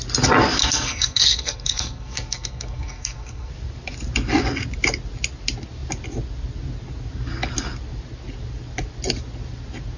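Small metallic clicks and scrapes of a manual vernier caliper's sliding jaw being worked by hand and closed over a steel bolt, sharpest in the first second, then scattered faint clicks.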